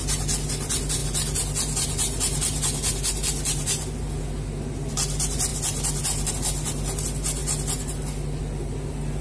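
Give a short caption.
Garlic being grated on a flat metal hand grater.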